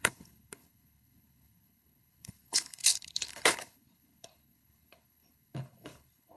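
A plastic cup and other objects being handled and set down on a wooden table: a few sharp knocks, with a burst of crackling plastic about two and a half to three and a half seconds in as the cup is picked up.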